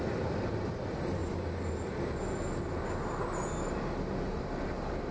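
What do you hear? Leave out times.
A 30-foot 2004 Gillig Low Floor transit bus driving along, heard from inside the passenger cabin: a steady engine and drivetrain rumble with road noise.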